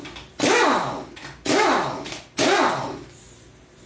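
A dog barking repeatedly: loud single barks about a second apart, three in all, the first cut off at the start.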